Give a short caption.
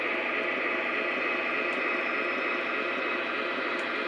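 Model diesel train rolling past on its track: a steady, fast clatter of wheels and motors.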